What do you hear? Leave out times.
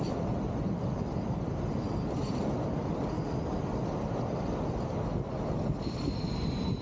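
Steady wind rushing over the microphone and tyre rumble from a 2019 Honda Civic driving along at road speed, with thin high whining tones coming and going several times.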